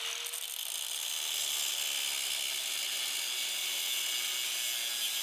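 Angle grinder with a thin cut-off disc slicing through a steel bracket. The motor's whine rises as it comes up to speed at the start, then holds steady under a loud, high-pitched hiss of the disc cutting the steel.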